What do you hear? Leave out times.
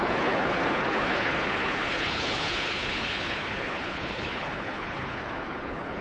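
Loud, steady rush of water and wind from a boat under way, slowly swelling and easing, with no clear engine note.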